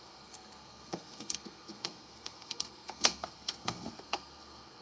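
Young crows pecking and tapping with their beaks right by the microphone: a run of irregular sharp taps and clicks, about a dozen of them, starting about a second in and stopping shortly before the end, the loudest near the middle.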